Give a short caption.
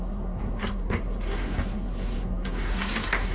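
Plastic egg trays sliding and scraping along the metal rails of an incubator rack, with a few clicks and knocks as a tray is handled and pushed in.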